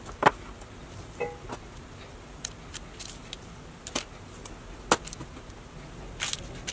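A few scattered soft clicks and taps as oiled sweet potato fries are lifted from a metal bowl and laid one by one on a parchment-lined baking sheet.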